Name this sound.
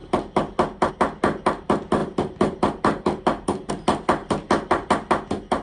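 canvas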